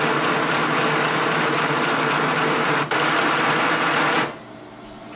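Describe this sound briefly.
HP DeskJet 3772 all-in-one printer's feed motor running steadily, a whirring with a fixed hum, as it pulls a page through its sheet-feed scanner to make a copy.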